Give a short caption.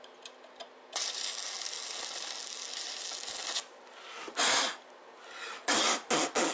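Arc welding on a motorcycle's steel rear frame.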